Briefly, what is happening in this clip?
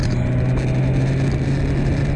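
BMW S1000RR's inline-four engine running at track speed with wind rush, its note climbing gradually in a few steps.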